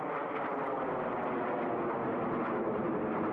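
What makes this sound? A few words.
jet aircraft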